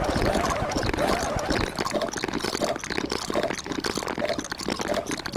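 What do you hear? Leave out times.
A dense, continuous clutter of many staggered copies of the same short soundtrack playing over one another, so that clicks, taps and wet noises pile into a steady jumble with no single event standing out.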